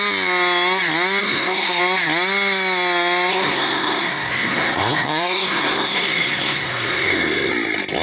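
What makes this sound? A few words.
chainsaw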